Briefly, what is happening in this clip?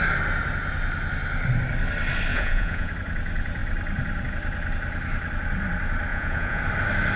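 ATV engine running under way, its pitch rising and falling with the throttle, with a steady high whine alongside.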